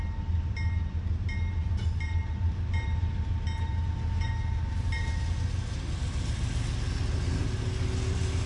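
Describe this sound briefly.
CSX freight train's diesel locomotives approaching, their low engine rumble growing steadily louder.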